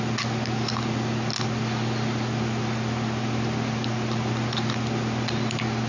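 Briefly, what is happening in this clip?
Sharp little plastic clicks and taps as the parts of a Hulk Grab Zags pen figure are pulled apart and snapped back together.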